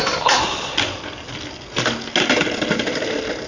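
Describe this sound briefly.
BMX bike clattering through a trick attempt: a fast rattle and scrape with several hard impacts.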